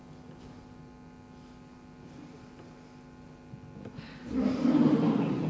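Steady electrical mains hum, then a louder rough noise of about two seconds near the end.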